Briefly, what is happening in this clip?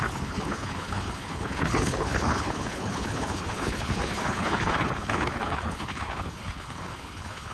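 Wind rushing and buffeting over the microphone of a Honda Wave 110 motorcycle riding along a road, with the bike's engine and road noise underneath.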